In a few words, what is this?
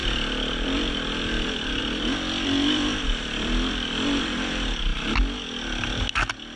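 motorcycle engine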